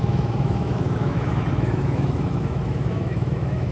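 Street noise: a motor scooter engine running amid the low din of traffic, with people's voices mixed in.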